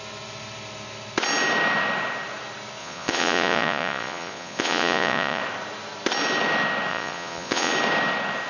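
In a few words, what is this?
pistol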